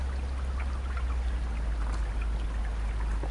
A lovely day in the Quantocks walking from Dead Woman's Ditch to Higher Hare Knap and down through Somerton Combe and back up towards Black Hill. A few ossicle shots of sound as we walked together and mixed into a Quantock Composition using an Olympus LS 14 with onboard mics